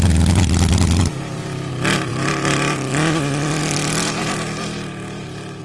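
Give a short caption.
Honda CBR1000RR superbike engine, an inline four, idling steadily in a dune buggy.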